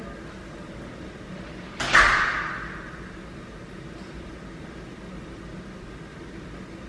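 A single loud bang about one and a half seconds in, dying away within half a second, over a steady low rumble.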